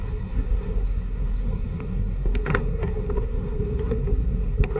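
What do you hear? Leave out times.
Off-road Jeep's engine running steadily at low speed, heard close from a hood-mounted camera, as it crawls along a rough dirt trail. Short knocks and clatters come and go as the Jeep bounces over the uneven ground.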